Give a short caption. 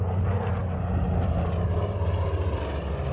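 Piston-engine World War II fighter making a low pass, its propeller engine droning loudly with a higher tone that slowly falls in pitch as it goes by.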